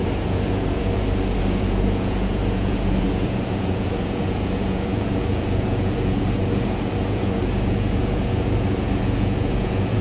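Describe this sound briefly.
Steady low mechanical hum with several held tones, unchanging throughout.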